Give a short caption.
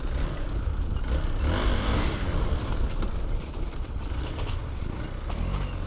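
Dirt bike engine revving up and down as the throttle is worked over a rough, rocky trail. A heavy low wind rumble runs underneath on the microphone.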